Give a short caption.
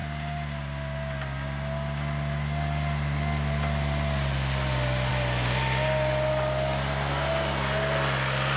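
Avant 635 mini loader's engine running steadily as it pushes snow with its front blade, with a thin whine over the engine note that wavers slightly in pitch.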